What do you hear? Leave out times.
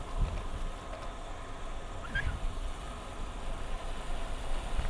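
Wind buffeting a helmet-mounted action camera's microphone while riding a road bike, an uneven low rumble mixed with tyre and road noise.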